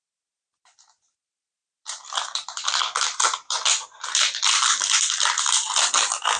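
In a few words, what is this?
foil packet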